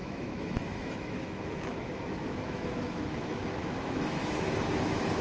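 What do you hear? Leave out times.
Thalys high-speed electric trainset pulling into the station and slowing.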